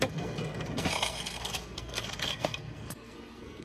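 Coins clinking and jingling as change is counted out by hand, with a few sharp clinks over the first three seconds.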